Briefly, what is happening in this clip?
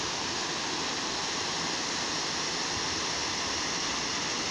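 Waterfall cascading down sloping bare rock into a pool: a steady, unbroken rush of water.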